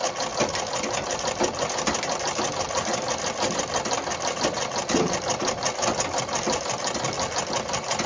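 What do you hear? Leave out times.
Sewing machine running at a steady fast pace, stitching a seam: a rapid, even clatter of the needle.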